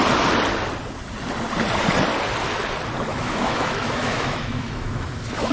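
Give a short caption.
Small waves washing up on a sandy beach, the hiss of the water swelling and fading again and again, with some wind on the microphone.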